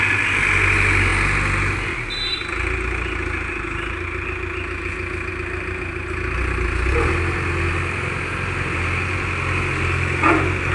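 Diesel engine of an Escorts Hydra 15 pick-and-carry crane running steadily at idle, its low note shifting slightly a couple of times.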